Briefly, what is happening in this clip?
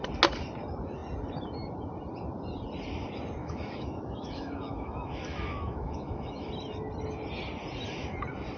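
Steady wind rumble on the microphone.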